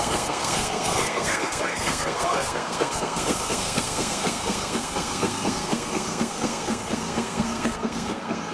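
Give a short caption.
Vintage heavy vehicles running as they move slowly: a steam traction engine and a diesel ballast tractor, with voices in the background.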